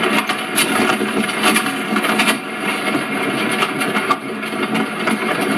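Horse-drawn carriage in motion: a dense, steady rattle and clatter with scattered sharp knocks.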